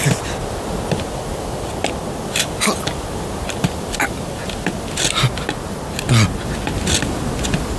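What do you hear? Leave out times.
A sheep's hooves clicking and scraping on rock as it shifts its footing, with a few short breaths, heard as scattered small clicks and brief rustles.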